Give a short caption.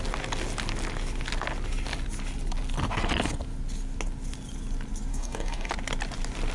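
Blocks of reformed gym chalk crushed and crumbled between the fingers, giving irregular dry crunches and crackles as the pressed chunks break down into soft powder.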